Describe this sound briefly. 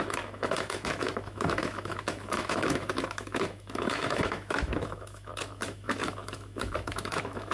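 Clear plastic packaging crinkling and crackling as it is handled and pulled open around small plastic toys, a dense run of small crackles with no let-up.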